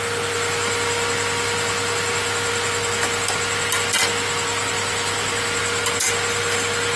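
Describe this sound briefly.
Sharp plastic clicks of memory-slot retaining clips being pushed open and a RAM module pulled from its slot on a desktop motherboard.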